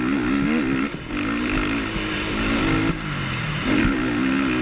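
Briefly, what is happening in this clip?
Motocross quad's engine at racing throttle, revving up in repeated rising sweeps through the gears, with brief drops in loudness where the throttle is shut off, heard from the rider's helmet camera.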